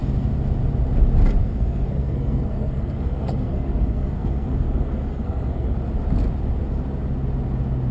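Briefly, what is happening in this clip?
Car engine and tyre noise heard from inside the cabin while driving slowly on a narrow winding road, a steady low rumble with the engine note rising and falling a little.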